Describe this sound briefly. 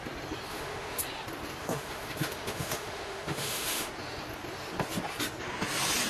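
Putty knife scraping drywall joint compound out of a bucket and spreading it along a drywall seam: faint, irregular scrapes and light taps.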